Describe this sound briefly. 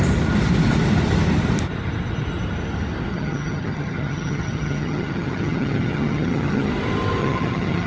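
JR 205-series electric commuter trains running through a station: heavy rumble of wheels on rail with a motor whine that rises in pitch as a train accelerates.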